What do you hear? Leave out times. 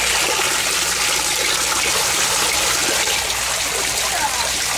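Running water trickling and splashing in a steady rush.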